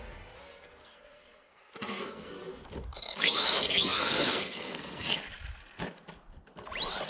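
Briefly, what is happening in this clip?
Electric motor of an Arrma Big Rock RC monster truck whining in repeated bursts of throttle, its pitch sweeping up and down with each burst, along with the noise of the tyres on the track. There is a single sharp knock just before the last burst.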